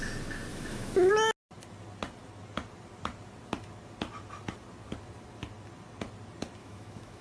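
A cat meows once with a short rising call about a second in. After an abrupt cut comes a run of faint, sharp clicks, about two a second.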